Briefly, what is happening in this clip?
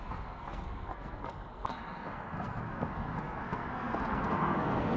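Road traffic passing close by, several cars in turn, each swelling and fading away.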